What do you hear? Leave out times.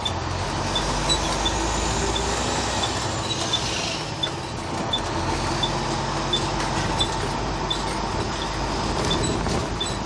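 Engine and road noise of a heavy vehicle heard from inside its cab while driving.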